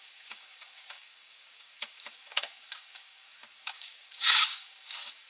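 Small clicks and taps of hands handling the plastic tape mechanism of a Philips N2234 cassette recorder, with a short, louder scrape or rustle about four seconds in.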